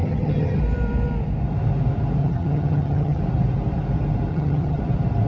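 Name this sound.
cat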